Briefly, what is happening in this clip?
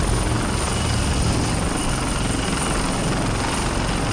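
AgustaWestland AW-159 Wildcat helicopter hovering, its rotors and engines running steadily.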